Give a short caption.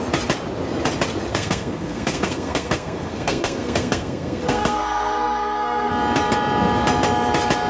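A tractor engine runs with a low steady drone.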